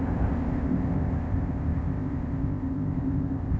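Steady low background rumble with a faint droning hum and no distinct events.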